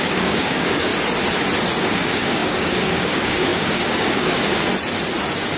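Steady running noise of an automatic tray-packing line, with its conveyors and packing machines working. A few short clicks come near the end.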